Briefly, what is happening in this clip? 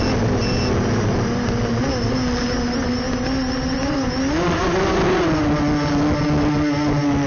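Quadcopter motors and propellers running close to the onboard camera, a steady pitched whine that rises and falls as the throttle changes.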